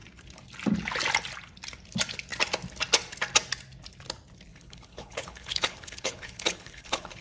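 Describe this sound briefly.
Hands rubbing and squeezing a soaked, softened bar of pink soap in a plastic basin of water: irregular wet squishing and lathering, with splashes and drips of water, louder in some stretches.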